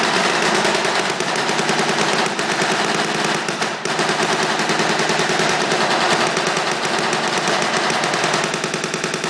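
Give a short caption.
Paintball markers firing in rapid, continuous strings, echoing in a gym hall.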